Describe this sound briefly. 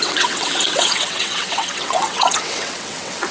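Water poured from a jug into a washbasin, faintly trickling and splashing.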